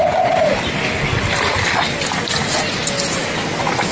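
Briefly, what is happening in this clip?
Hands sloshing and splashing in a bucket of frothy foaming-agent solution, whipping it into foam, with scattered wet clicks and splashes.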